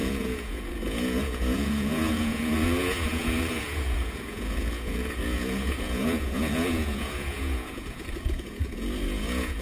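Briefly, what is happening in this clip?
Dirt bike engine revving up and down over and over as the rider works the throttle, with a constant low rumble and clatter of the bike underneath.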